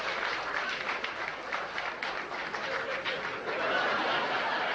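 Theatre audience laughing and clapping, swelling a little near the end.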